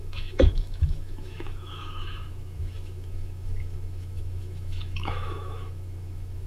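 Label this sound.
room tone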